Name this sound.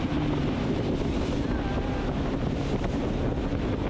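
motorboat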